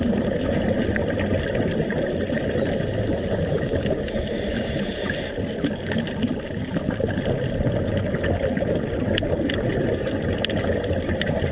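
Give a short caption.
Steady low underwater rumble and water noise, picked up by a camera in its dive housing.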